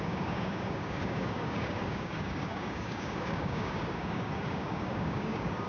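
Steady rushing running noise of a car driving at speed, heard from inside its cabin, with a Senboku 7000 series electric train running alongside.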